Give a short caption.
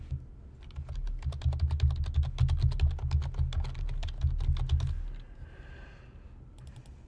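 Typing on a computer keyboard: a short run of quick keystrokes, a brief pause.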